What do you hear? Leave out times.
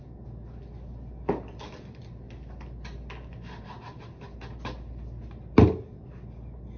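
Scattered clicks and knocks of things being handled and set down on kitchen counters as surfaces are wiped with disinfectant wipes.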